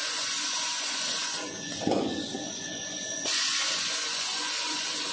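Toilet-paper log saw machine running through its cutting cycle. A long hissing rush is followed, about two seconds in, by a short loud swish as the blade cuts through the paper log, and then another long hiss, over a faint steady hum from the machine.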